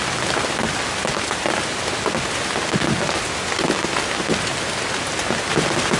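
Rain falling with a steady hiss and irregular sharp taps of drops landing close by, two or three a second.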